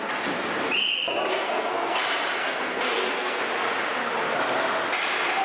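Play in a reverberant sports hall: ball thumps and impacts over the crowd's background noise, with one short high whistle blast about half a second in.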